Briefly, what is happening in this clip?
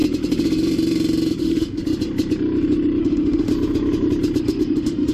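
Maico 700 dirt bike's big single-cylinder two-stroke engine running at a fairly steady speed while the bike is ridden along a gravel road.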